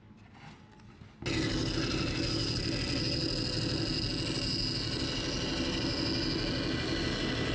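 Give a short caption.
Short scratchy strokes of a pen marking a line on a rough-sawn ash board, with hands rubbing across the wood.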